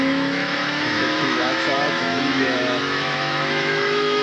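NASCAR Winston Cup stock car's V8 engine accelerating hard, its pitch rising steadily as it pulls away from pit road back up to racing speed.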